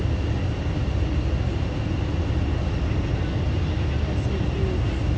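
Steady low rumble on board a moving cargo ferry under way, from its engines and the air rushing over the deck.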